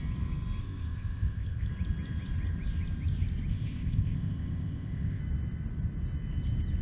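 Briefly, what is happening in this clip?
Steady low rumble of wind on the microphone, with the faint whine of the E-flite Air Tractor RC plane's electric motor flying overhead.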